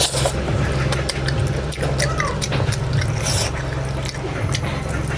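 Close-up eating sounds of a man biting and chewing a curried chicken leg: wet smacking, chewing and tearing of meat with scattered sharp mouth clicks. A steady low hum runs underneath.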